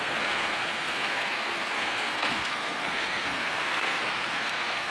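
Heavy rain pouring steadily during a windstorm, an even hiss with a few sharper drop hits standing out.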